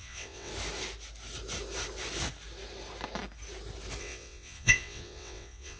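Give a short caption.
Paper towel rubbing and wiping over a steel axe head.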